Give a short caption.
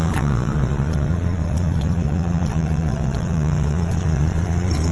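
Hyster forklift's engine running steadily as it drives with a loaded pallet on its forks.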